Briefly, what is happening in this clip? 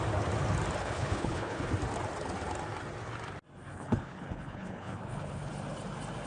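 O gauge model train running past on garden-railway track.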